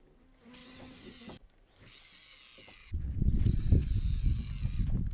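Fishing reel whirring in three runs of about a second each as line spools through it. A heavy low rumble of wind on the microphone joins about two and a half seconds in and becomes the loudest sound.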